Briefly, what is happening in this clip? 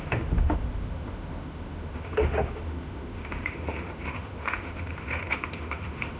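Fingers picking and scratching at packing tape on a cardboard box, with the cardboard rubbing and knocking.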